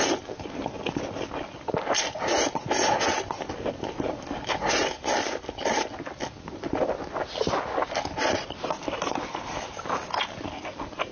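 Slurping spicy instant noodles from a cup with chopsticks: a run of quick, irregular slurps, with chewing between mouthfuls.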